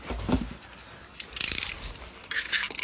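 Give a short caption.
A box cutter's blade slitting a cardboard mailer box.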